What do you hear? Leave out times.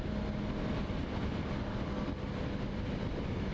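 Yamaha YZF-R3 321 cc parallel-twin engine running at steady cruising revs, mixed with rushing wind over the rider's microphone at highway speed.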